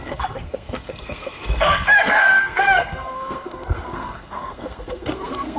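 A rooster crows once, loudly, a little over one and a half seconds in, amid the clucking of hens.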